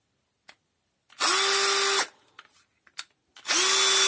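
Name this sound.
cordless drill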